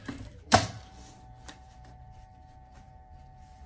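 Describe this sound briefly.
Industrial sewing machine stitching bias binding around a curved fabric edge in stop-start runs.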